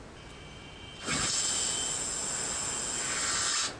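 A short low thump about a second in, then a steady hiss lasting about two and a half seconds that swells and cuts off suddenly, from the episode's soundtrack.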